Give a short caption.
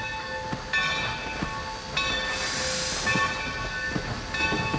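Chinese-built steam locomotive No. 3025 leaving with its train.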